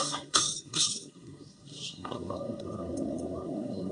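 A spatula stirring and scraping dry seeds around a nonstick kadai, with a few short scrapes in the first second. A steady low hum follows for the rest.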